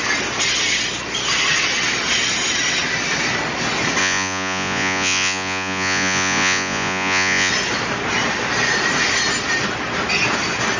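Freight train of steel coal hopper cars rolling past, wheels running steadily on the rails. A thin, high wheel squeal comes and goes over the rolling noise.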